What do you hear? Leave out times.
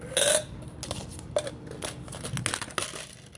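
Plastic candy packaging crinkling and crackling as it is handled and opened.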